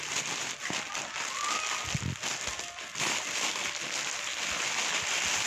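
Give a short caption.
Plastic courier mailer bag crinkling and rustling as hands tear it open and pull the packed jeans out, a run of quick crackles.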